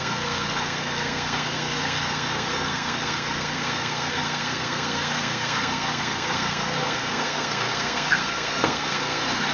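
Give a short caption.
Food processor motor running steadily while olive oil is drizzled in to emulsify a sauce.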